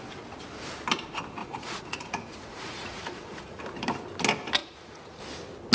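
Scattered plastic clicks, knocks and rubbing from gloved hands working at a car's windscreen-washer reservoir and the hoses around it, with the sharpest click near the end.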